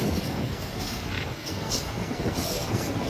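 Blue-and-gold macaws giving a few short, harsh squawks over steady wind noise on the microphone.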